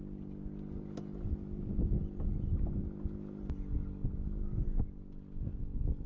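A fishing boat's motor drones steadily, with scattered knocks and taps on top.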